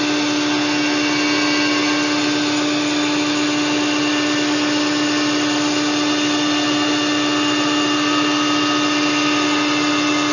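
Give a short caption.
Tool post grinder spinning at about 6,000 RPM, internally grinding the taper of a 1950s Benchmaster horizontal mill's spindle, which turns the other way at 400–600 RPM, with a shop vacuum running for the grinding dust. Together they make a steady hum with one strong low tone and a hiss above it.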